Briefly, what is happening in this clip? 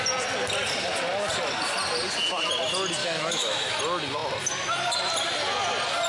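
Basketball game sounds: a ball bouncing on the wooden court under the overlapping voices and shouts of players and spectators.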